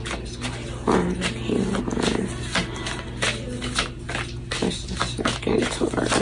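A deck of tarot cards being shuffled and handled by hand, with a run of short, sharp clicks and snaps. A low pitched, hum-like sound comes twice, about a second in and again around four and a half seconds in.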